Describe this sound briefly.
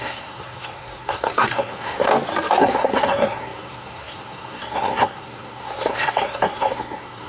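Steady high-pitched insect drone.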